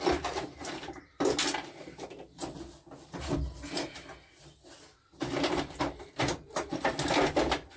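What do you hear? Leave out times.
Rummaging through a box of parts: irregular clattering and knocking of objects being moved and set down, in quick clusters with short pauses.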